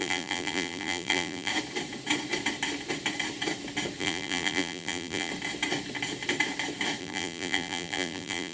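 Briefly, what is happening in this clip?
A model steam plant running under steam, a hypocycloidal engine and a Vulcan beam engine turning together. They make a fast, even ticking and clatter over a steady hiss.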